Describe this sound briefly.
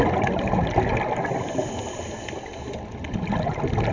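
Scuba diver breathing through a regulator underwater, heard close: a short hiss on each inhale through the demand valve.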